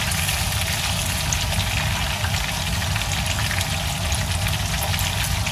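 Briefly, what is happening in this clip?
Fish head frying in oil in a pan, a steady sizzle with small scattered crackles, over a steady low hum.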